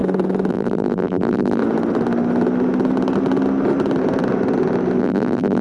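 Motorcycle engine running at a steady cruise under wind and road noise. The engine note rises a little about one and a half seconds in, then settles.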